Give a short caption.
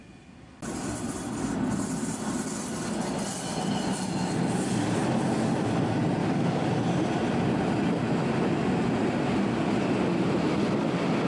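Passenger train of red coaches hauled by the E422 electric locomotive passing close, its wheels rumbling and clattering over the rails.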